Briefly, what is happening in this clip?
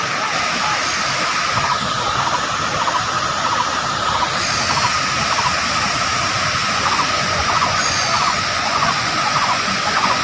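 Water of the Kuang Si waterfall pouring over its limestone tiers in a steady, even rush.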